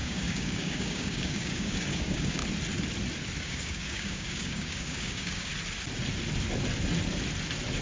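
Thunderstorm: heavy rain pouring down under continuous rolling thunder, the rumble easing a little midway and swelling again over the last few seconds.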